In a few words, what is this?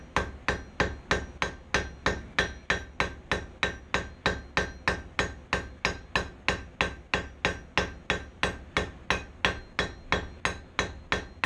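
hammer on anvil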